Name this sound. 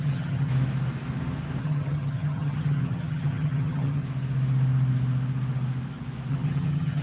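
machine hum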